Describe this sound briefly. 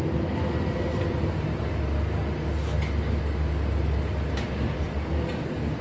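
NefAZ 5299 city bus heard from inside the passenger cabin while driving: the engine and drivetrain run steadily with a low rumble, their pitch gliding up and down as the bus speeds up and slows.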